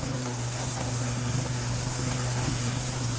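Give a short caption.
Arctic Cat 400 4x4 ATV's single-cylinder four-stroke engine running as the quad is driven, with a steady engine note.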